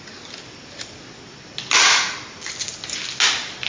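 Two sharp clacks about a second and a half apart, the first the louder, each dying away quickly, with a faint click before them. They come from hard plastic light bars being fitted onto their mounts under a kitchen cabinet.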